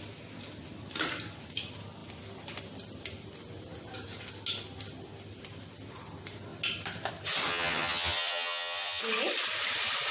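Nigella seeds in hot oil in a kadai, crackling with scattered pops. About seven and a half seconds in, pointed gourd paste goes into the oil, setting off a sudden loud sizzle that keeps going.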